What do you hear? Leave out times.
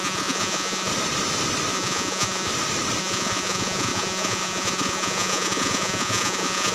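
Muddy floodwater of a swollen river rushing and churning in white turbulence: a loud, steady roar of water.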